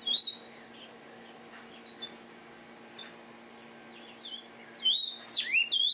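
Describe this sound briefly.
Male vermilion cardinal singing in phrases of loud, quick, downslurred whistles.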